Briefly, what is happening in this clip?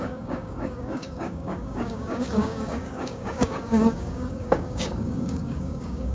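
Honey bees buzzing over an open hive of exposed frames, a steady, wavering hum.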